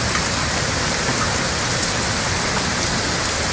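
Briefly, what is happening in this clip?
Heavy rain falling steadily on leaves, mulch and the ground, an even unbroken wash of sound.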